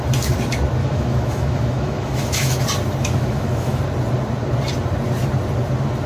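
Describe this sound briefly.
Scattered light clicks and taps of kitchen handling, a dozen or so spread irregularly, as fried urad dal vadas are put into a bowl of plain water to soak, over a steady low hum.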